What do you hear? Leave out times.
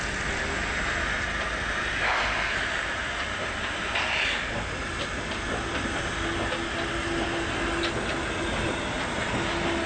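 Train of old passenger coaches behind steam locomotive No. 92.2271 (built by Krauss in 1919) moving along the track, its wheels clicking over the rails and its steam hissing.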